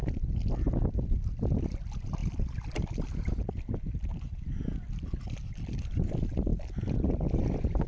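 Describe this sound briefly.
Wind rumbling on the microphone.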